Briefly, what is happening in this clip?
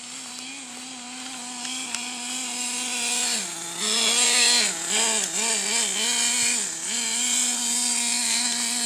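Small nitro (glow-fuel) engine of an OFNA radio-controlled truck running at a steady pitch.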